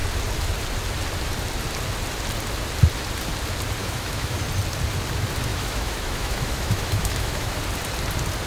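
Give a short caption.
Steady rain falling, with scattered drop taps and a low rumble.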